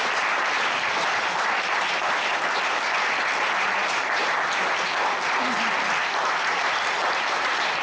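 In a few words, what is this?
applause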